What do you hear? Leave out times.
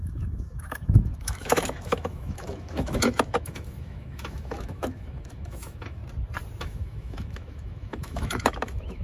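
Plastic interior door panel of a 1995–98 Chevy pickup being hung back on the door and pressed into place: a series of irregular clicks, knocks and rubbing of plastic against the door.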